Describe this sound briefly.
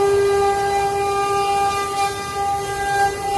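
Six-spindle CNC wood carving router running, its spindles whining at one steady pitch with a noisy hiss of the bits cutting wood underneath.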